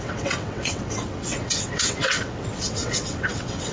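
A cleaning cloth rubbing and scraping over the metal frame of a Colt Defender 1911 pistol, with small metal clicks and knocks as the frame is handled and turned. The loudest cluster of clicks comes about one and a half seconds in.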